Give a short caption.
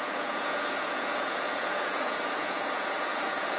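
SAJO MC 500 horizontal machining center running: a steady mechanical whine with a couple of clear tones.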